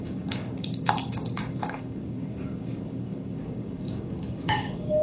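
Silicone spatula stirring a soft cheese-and-yogurt cheesecake mixture in a glass bowl: faint squishing, with a few light clicks of the spatula against the glass about a second in and again near the end, and a brief squeak just before the end.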